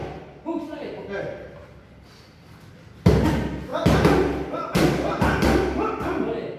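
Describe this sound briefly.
Boxing gloves striking focus mitts.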